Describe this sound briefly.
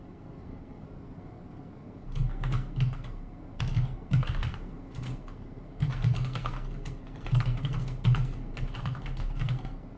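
Typing on a computer keyboard in bursts of keystrokes.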